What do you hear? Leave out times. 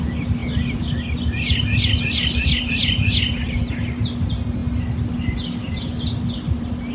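Small birds chirping in quick runs of short high notes.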